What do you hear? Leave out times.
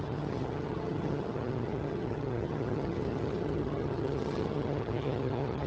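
A steady low motor drone with several held tones, running throughout.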